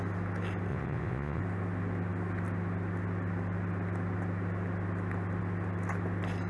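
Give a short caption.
Steady low electrical hum with background hiss.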